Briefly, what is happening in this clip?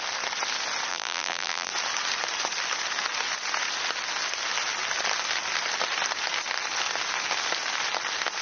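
Steady rain falling, a dense even patter of drops that holds at the same level throughout.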